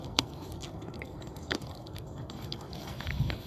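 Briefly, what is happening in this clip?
Dog chewing raw chicken, crunching through the bones.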